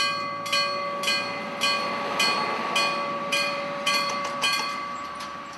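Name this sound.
crossing bell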